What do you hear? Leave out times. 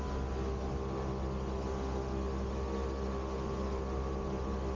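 Motorboat engine running steadily at speed, with the rush of water spraying off the hull.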